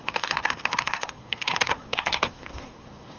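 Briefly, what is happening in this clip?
Keys of an IBM PC Convertible 5140 keyboard with ALPS brown tactile switches being typed in fast runs of clicky keystrokes.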